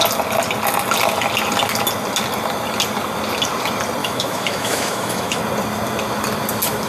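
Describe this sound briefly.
Liquid splashing and dripping, with scattered small clicks and knocks.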